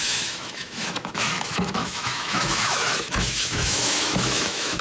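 White cardboard mailer box being opened by hand: the lid rubbing and scraping against the box sides as it is lifted, with a few soft knocks about one and a half and three seconds in.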